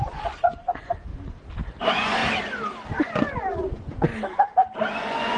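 Handheld leaf blower given a short blast about one and a half seconds in, its whine falling away as it spins down, then switched on again near the end and running at a steady pitch. Before the first blast, an excited dog whines in short high notes.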